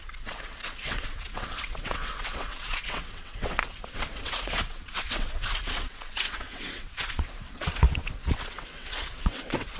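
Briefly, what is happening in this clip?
A hiker's footsteps on a forest path covered in leaf litter and low plants, an irregular run of short crunching steps.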